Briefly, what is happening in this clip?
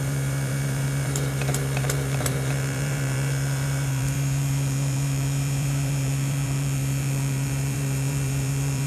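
Small electric motor of a handheld spray-water mini fan spinning up, running with a steady hum.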